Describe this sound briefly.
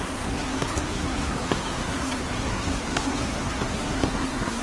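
Heavy rain falling steadily, with many individual drops ticking close by and a few sharper drop hits standing out.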